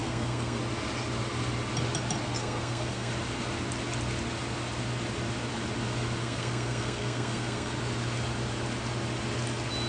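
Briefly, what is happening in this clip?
Chili powder being whisked and stirred into liquid in a stainless steel pot, with scattered small clicks and scrapes of the utensil against the metal.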